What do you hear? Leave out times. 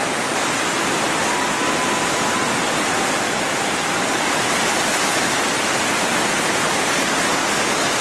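Grade 4 whitewater river rapid rushing and churning, a loud, steady rush of water.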